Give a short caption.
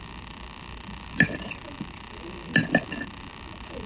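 Metal fork clinking against a plate while eating.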